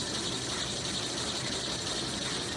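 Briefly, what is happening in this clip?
Semi-automatic toilet paper rewinding machine running, a steady mechanical noise.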